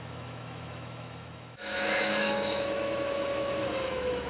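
Laguna planer running with no wood going through it, a steady hum. About one and a half seconds in, a louder whirring with a hiss takes over, its pitch slowly falling.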